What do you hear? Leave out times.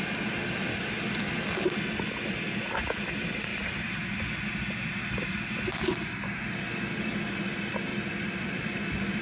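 Pulse MIG welding on stainless steel: a steady buzzing hiss from the arc.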